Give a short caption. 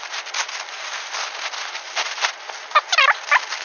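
Sped-up audio of a telescope being unwrapped from a plastic bag and padded cover: rapid plastic rustling and crinkling.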